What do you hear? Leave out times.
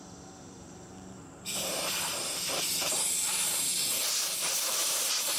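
Compressed-air blow gun hissing in two blasts at a mini-split's brass flare fittings, blowing off leftover leak-detector soap.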